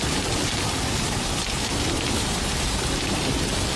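Fire burning through a wooden building: a steady low rushing noise with faint scattered crackles.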